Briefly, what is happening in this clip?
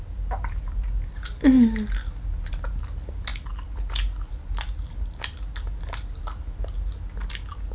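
Close-miked mouth sounds of eating and drinking: chewing, lip smacks and wet clicks scattered throughout.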